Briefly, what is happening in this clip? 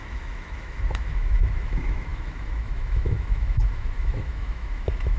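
Mountain bike rolling over a leaf-covered dirt trail, heard from a helmet camera: a steady low rumble of wind and tyre noise.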